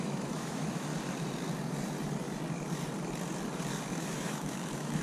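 Steady outdoor background noise: an even hiss and rumble with no distinct events.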